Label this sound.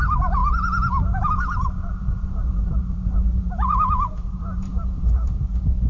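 birds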